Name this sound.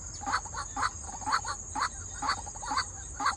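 waterhen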